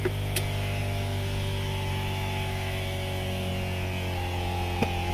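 Jaguar XJ-S's Teves ABS hydraulic accumulator pump running as a faint, steady hum with a shifting pitch, charging the accumulator, then cutting out abruptly near the end once pressure is reached. The run was long enough for the owner to think the accumulator is maybe not as bad as he feared.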